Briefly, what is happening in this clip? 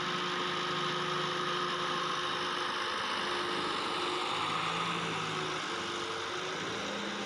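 Wheeled Hitachi excavator's diesel engine running steadily as it digs and loads, its pitch shifting a little from time to time as the hydraulics take load, with a steady whine over it.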